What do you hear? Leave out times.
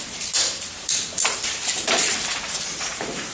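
Irregular sharp knocks and footfalls on a hollow wooden stage floor as children move about and handle props.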